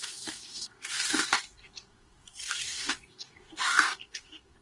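Crispy panko-breaded pork cutlet (tonkatsu) crunching as it is cut with a knife and bitten into, in four short crunchy bursts, the loudest near the end.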